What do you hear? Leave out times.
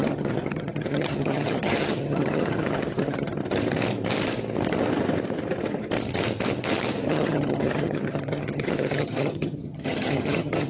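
Custom 1960s Pontiac's engine running and revving through its dual exhaust, with rapid sharp pops as the exhaust flame throwers ignite fuel in the tailpipes.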